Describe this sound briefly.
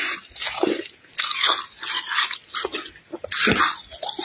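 Fresh snow being bitten and chewed: a run of irregular crunches, one after another.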